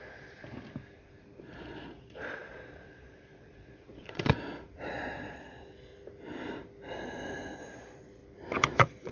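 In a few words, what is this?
breathing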